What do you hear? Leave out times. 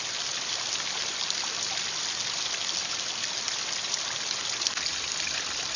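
Many thin streams and drops of water falling from a wet, mossy rock face and splashing below: a steady hiss of trickling water, full of small drip ticks.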